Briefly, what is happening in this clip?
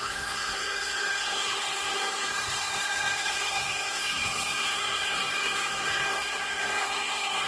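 Electric motor of a truck-mounted rig starting up and running steadily, driving an uncovered roller chain and sprockets.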